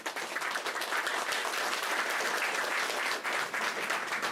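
Audience applauding, breaking out at once and holding steady.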